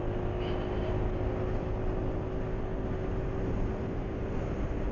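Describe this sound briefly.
A Yamaha scooter's single-cylinder engine, heard from the rider's seat.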